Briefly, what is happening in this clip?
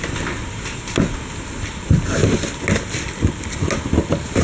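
Plastic quick-connect fittings on the fuel sending unit's metal fuel lines being pushed in and worked off by gloved hands.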